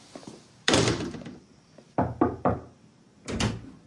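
A door thuds shut about a second in, then three quick knocks on a wooden door, and a further door thump near the end.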